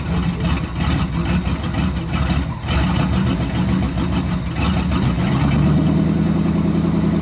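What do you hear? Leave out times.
Old-body-style GM pickup truck's engine starting.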